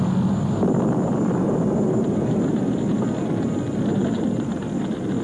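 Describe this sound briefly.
Piston-engined propeller aircraft running, a steady rough engine din.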